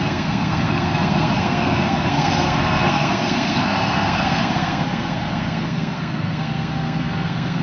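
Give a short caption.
Krone Big X 700 self-propelled forage harvester chopping maize: a loud, steady din of engine and chopping gear, with a thin high whine held over the first two-thirds.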